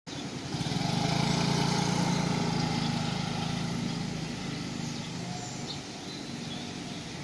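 Small motorcycle engine running as the bike rides through a raised barrier gate, loudest early on and slowly fading as it moves away, with a few faint bird chirps.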